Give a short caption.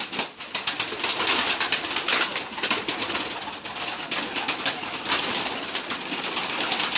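Pigeons flapping and clapping their wings in a small wooden loft: a dense, irregular run of wing claps and flutters, with some cooing underneath.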